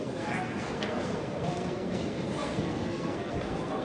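Indistinct voices and chatter echoing in a large sports hall, with scattered light knocks.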